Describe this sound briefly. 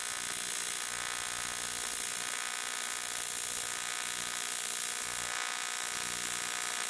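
AC TIG welding arc on 1/8-inch aluminum at a fixed amperage of about 140, a steady buzz with strong hiss.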